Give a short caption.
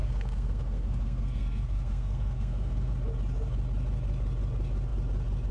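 1978 Chevy K20 pickup's carbureted V8 running at a steady speed, heard from inside the cab.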